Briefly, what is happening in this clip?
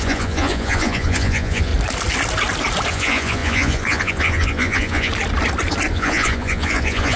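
A flock of ducks quacking busily and out of step while they are being fed, many short calls overlapping.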